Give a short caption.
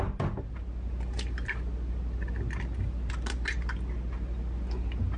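Chef's knife chopping bell pepper on a wooden cutting board.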